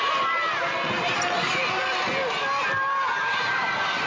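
Many children's voices shouting and cheering at once in a large indoor sports hall, with running footsteps on the wooden floor underneath.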